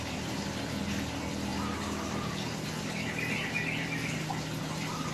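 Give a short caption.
A small motor humming steadily over an even hiss.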